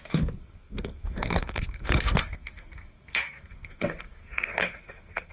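Handling noise from the phone camera being moved around: rubbing and rustling with a string of light clicks and knocks, loudest in the first half.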